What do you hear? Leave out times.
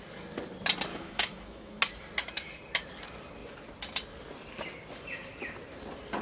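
Light clicks and taps of metal tongs and a bowl against a grill mat tray as sliced red onions are tipped out and spread.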